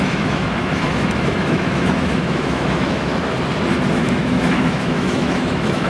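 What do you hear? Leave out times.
Long electric-hauled freight train passing close by.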